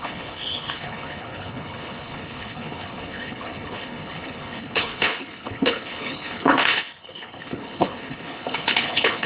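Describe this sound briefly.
Small metal clicks and knocks as the steel parts of a Victorinox Rescue Tool are handled and worked loose: the glass-breaker insert and the windscreen-saw blade.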